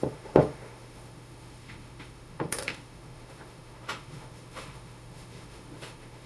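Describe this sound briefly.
Parts of a BT TM7 paintball marker clicking and knocking as they are handled and fitted into one half of the body shell.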